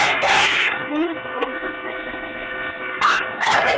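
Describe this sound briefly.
Dog barking and yipping at a running Dyson vacuum cleaner, in high yelps that bend up and down in pitch.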